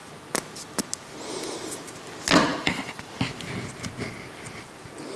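Electrical tape being pulled off its roll: one short, sharp rip about two seconds in, followed by a smaller one. Light clicks and rustles of hands handling the tape and wire leads come before and after.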